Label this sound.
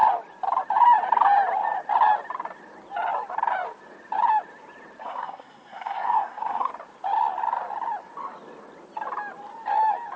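crane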